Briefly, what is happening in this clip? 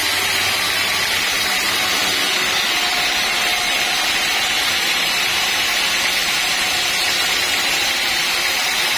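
Band sawmill running steadily, its blade sawing lengthwise through a teak log.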